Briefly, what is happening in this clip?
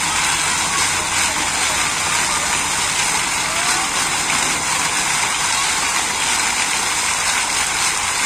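Steady splashing and rushing of water from fountain jets falling back into their pool.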